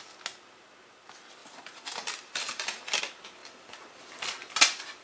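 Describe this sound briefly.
A CD's packaging and paper booklet being handled: scattered clicks, taps and papery rustles in short bursts.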